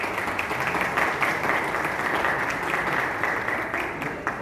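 Audience applauding, a dense patter of many hands that dies away near the end.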